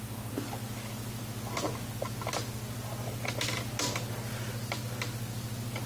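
Irregular light clicks and taps, loudest about three and a half seconds in, over a steady low hum.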